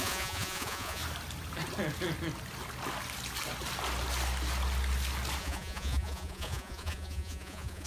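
Big splash as a bulldog jumps into a swimming pool, followed by water sloshing and splashing as it paddles across. A low steady hum comes in about three and a half seconds in.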